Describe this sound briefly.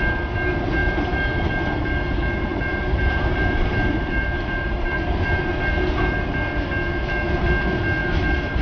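Norfolk Southern intermodal freight train's container cars rolling past at speed: a steady loud rumble with wheel clicks over the rail. A thin, steady high-pitched ring sounds throughout.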